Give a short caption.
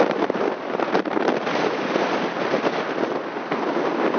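Heavy storm surf breaking and washing up the beach under strong nor'easter wind, a steady loud rush.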